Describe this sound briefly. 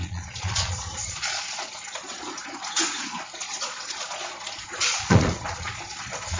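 Oyster-sauce gravy with egg and greens simmering and bubbling in a metal wok over low heat, with sharp clinks and scrapes of a metal fork stirring against the wok.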